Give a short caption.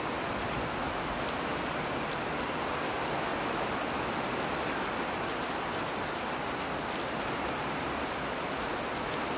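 Steady rain falling: an even hiss with no change in loudness, and a few faint ticks now and then.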